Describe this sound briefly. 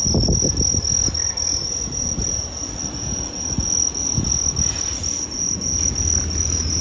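Crickets chirping in a steady, continuous high-pitched trill, with close, irregular low rustling and bumps of handling near the microphone.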